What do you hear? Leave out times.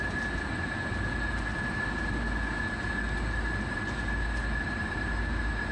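Steady machine hum: a constant high-pitched whine over a low rumble.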